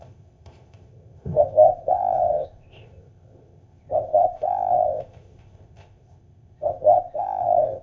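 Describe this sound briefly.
Spotted dove cooing.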